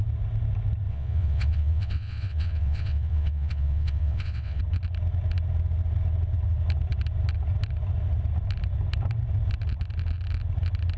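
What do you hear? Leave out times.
Polaris 570 ATV's single-cylinder four-stroke engine running steadily under way, a deep continuous rumble. Many short clicks and knocks come from the tyres and chassis on loose gravel.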